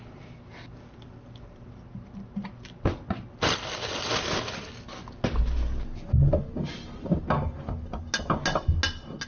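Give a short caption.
Tools and parts clicking and clanking during an oil-filter change on a semi truck's diesel engine.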